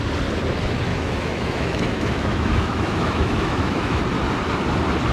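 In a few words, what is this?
waterfall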